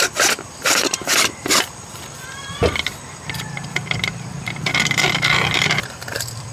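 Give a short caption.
Kalita wooden hand coffee grinder: a string of clicks and rattles as it is handled and loaded.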